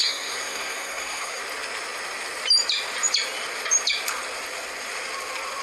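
Recorded calls of a peregrine falcon: short, sharp, high-pitched notes. A pair comes at the start, a quick group of about five follows about three seconds in, and another pair comes at the end, all over the steady hiss of a field recording.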